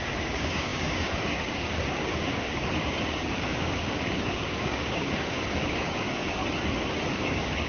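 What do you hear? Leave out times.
Steady rush of a mountain stream over rocks, even and unbroken.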